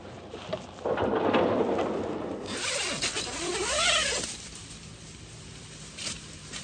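A tent door zipper being drawn open in one long run of rising and falling zips of about two seconds, starting about two and a half seconds in. Before it come a low hum and a louder rush of noise.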